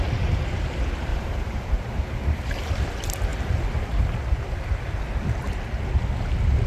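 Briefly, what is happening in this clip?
Small waves lapping on a sandy bay shore, with wind rumbling on the microphone.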